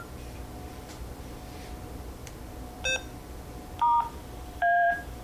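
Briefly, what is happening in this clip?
Yaesu FT2D handheld transceiver sending DTMF tones from its touchscreen keypad: a brief tone.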